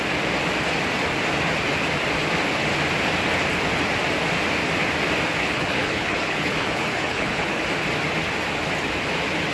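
Rain falling steadily in a thunderstorm: a dense, even hiss that stays the same throughout.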